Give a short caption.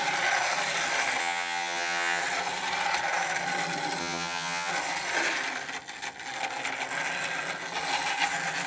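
Pull-back Thomas the Tank Engine toy train running around a plastic track: a steady mechanical whir from its wound-up pull-back motor and wheels.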